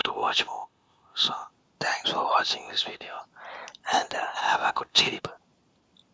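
Soft whispered speech close to the microphone, in short broken phrases, with a few sharp clicks between and among the words.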